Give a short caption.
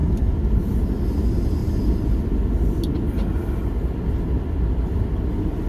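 Pickup truck being driven, heard from inside the cab: a steady low rumble of engine and road noise, with occasional faint clicks and rattles.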